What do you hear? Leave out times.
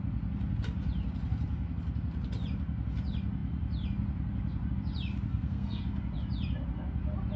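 A steady low engine-like drone, with small birds chirping over it.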